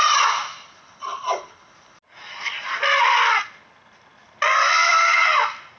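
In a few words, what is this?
animal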